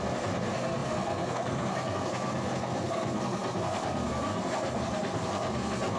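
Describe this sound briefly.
Samba school bateria playing at full strength: massed surdo bass drums and other percussion keep up a dense, steady samba rhythm.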